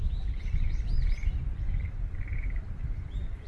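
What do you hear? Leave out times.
Frogs croaking over and over in short pulsed calls.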